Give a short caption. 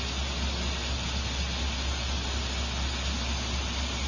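Steady low engine rumble from a coast guard patrol boat under way.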